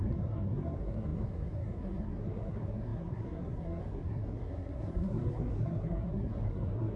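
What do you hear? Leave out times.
Maruti Suzuki Baleno driving, heard from inside the cabin: a steady low rumble of engine and road noise whose engine note drifts slowly up and down.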